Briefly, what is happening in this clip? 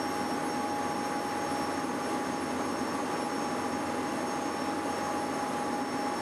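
Steady drone of a passenger ferry under way.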